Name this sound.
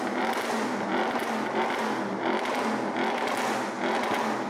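car exhaust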